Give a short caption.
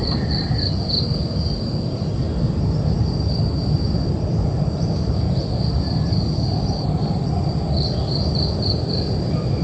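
Insects trilling steadily on one high pitch, with two short stretches of quicker pulsing, over a low steady rumble of background noise.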